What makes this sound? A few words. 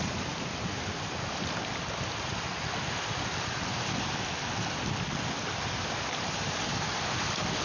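wind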